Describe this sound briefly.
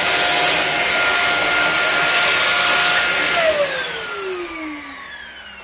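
Dyson Small Ball upright vacuum cleaner running with a steady high whine.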